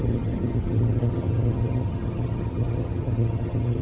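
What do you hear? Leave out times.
Euro NASCAR stock car's engine idling steadily after start-up, a deep even rumble heard from inside the cockpit.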